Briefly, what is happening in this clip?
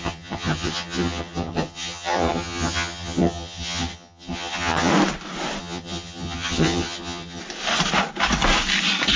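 Cardboard box and foam packing rustling and scraping, with scattered knocks, as a heavy aluminium-cased lithium battery is worked out of its box.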